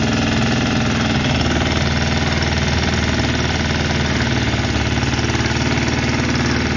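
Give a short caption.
Engine of a small movable backhoe running steadily while its digging arm works a trench, the note shifting slightly a couple of times.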